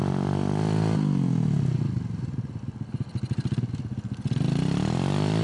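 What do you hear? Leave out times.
107cc Honda-clone minibike's single-cylinder four-stroke engine running loud as it is ridden hard, its pitch climbing and dropping back again and again as the rider throttles up and shifts.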